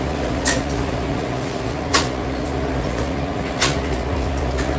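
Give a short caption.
Shop room tone: a steady low hum from in-store machinery.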